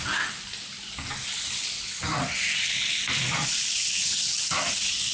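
Chicken pieces in sauce sizzling on a tabletop electric griddle, the hiss growing louder about halfway through, with several short scrapes and taps of utensils against the plate as the chicken is stirred and turned.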